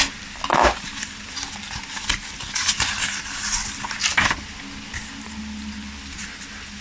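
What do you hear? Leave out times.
Yellowed pages of an old, falling-apart book being handled and turned: soft paper rustles and scattered light clicks.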